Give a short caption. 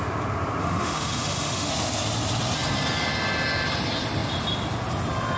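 Approaching diesel freight locomotive sounding its multi-note air horn in several blasts.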